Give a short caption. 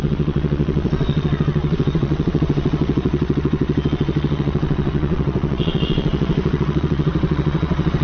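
KTM motorcycle's single-cylinder engine idling steadily with an even, rapid beat.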